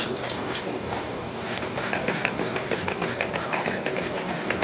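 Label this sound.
blood pressure cuff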